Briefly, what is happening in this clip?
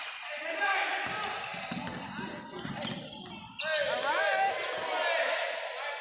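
Youth basketball game on a hardwood gym floor: the ball bouncing, short sneaker squeaks, and indistinct calls from players and spectators, all echoing in the large hall.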